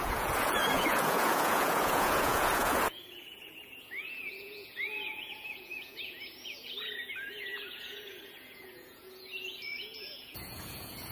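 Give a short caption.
Small birds chirping.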